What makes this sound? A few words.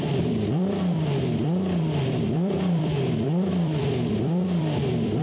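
car engine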